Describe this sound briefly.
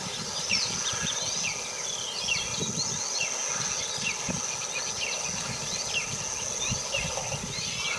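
Birds chirping in many short, quick calls over a steady high insect drone.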